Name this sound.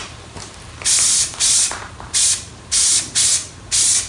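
spray paint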